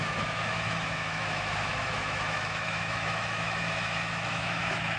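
Engine of a sugarcane grab loader (a cane 'crab') running steadily, with a constant low hum under a loud hissing whir. It cuts off suddenly near the end.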